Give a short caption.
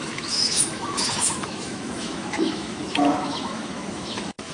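Macaques' high-pitched squeaks.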